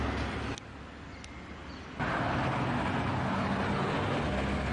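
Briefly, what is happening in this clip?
Classic sports cars, an MGB among them, driving past one after another, engines running and rising in pitch as they accelerate.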